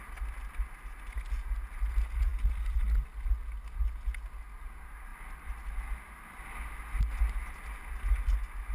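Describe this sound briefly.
Wind buffeting a helmet-mounted camera's microphone, with tyres rattling over loose gravel and rocks.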